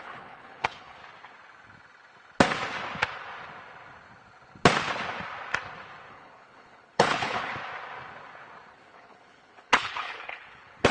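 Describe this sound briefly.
Daytime fireworks going off in a steady series.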